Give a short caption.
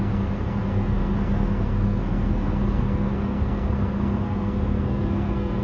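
A steady mechanical hum with a constant low drone over an even wash of noise, unchanging in level, and two faint brief ticks.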